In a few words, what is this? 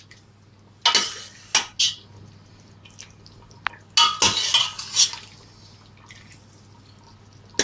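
ladle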